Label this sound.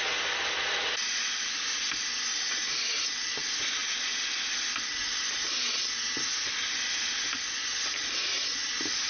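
shop vacuum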